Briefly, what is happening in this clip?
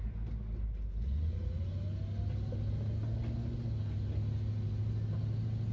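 The 1976 International Scout II's V8 engine running as the truck pulls away and drives off, heard from inside the cab.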